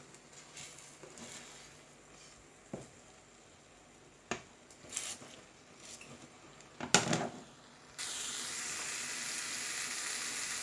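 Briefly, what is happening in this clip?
A spatula scrapes and taps in a frying pan as a grated potato, bacon and egg omelette is worked.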